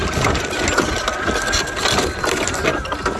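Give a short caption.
Electric riding lawn mower towing a homemade log cultipacker over bare dirt: a steady high motor whine under many irregular clicks and rattles from the towed wooden frame and log.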